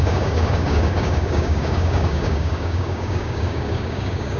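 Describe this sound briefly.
Norfolk Southern freight train of loaded open-top hopper cars rolling across a steel girder bridge: a steady low rumble of wheels on rail.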